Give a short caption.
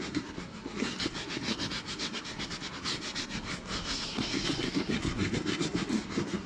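Bare hand briskly rubbing boot cream into a leather jacket sleeve.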